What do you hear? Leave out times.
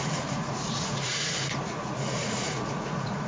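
Dry spice rub shaken from a shaker jar onto raw duck breast: faint, soft rattling hisses in short irregular bursts.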